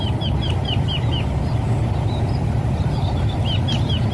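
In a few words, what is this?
bird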